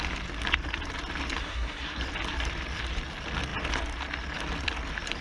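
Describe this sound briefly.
Scott Spark Comp mountain bike rolling downhill on a gravel road, its knobby tyres crunching and crackling steadily over loose stones, with a low wind rumble on the microphone.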